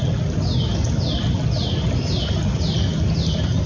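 A songbird singing a steady series of clear downslurred whistles, about two a second, over a low background rumble.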